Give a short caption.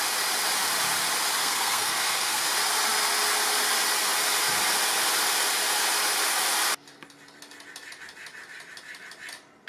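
Angle grinder fitted with a sanding disc running steadily while a hard maple knife-handle piece is sanded against it, a loud even rushing noise with a faint high whine.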